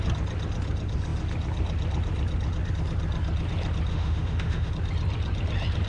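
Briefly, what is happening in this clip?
A sailing yacht's inboard engine running steadily at low speed, a constant low rumble.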